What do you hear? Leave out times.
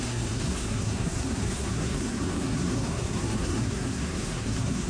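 Steady low rumble of motor-vehicle engines running, even in level throughout.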